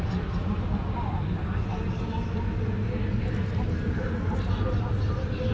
Silverstone Circuit, Towcester, UK - british motorcycle grand prix 2021 ... moto three ...
moto three qualifying two ... wellington straight ... dpa 4060s to Zoom H5 ...
England, United Kingdom